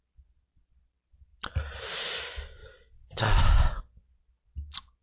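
A man sighing and breathing out close to the microphone twice: first a long breathy sigh, then a shorter, louder exhale whose air thumps on the microphone. A brief faint click follows.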